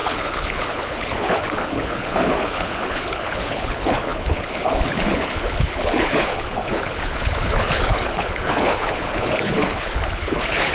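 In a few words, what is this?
waves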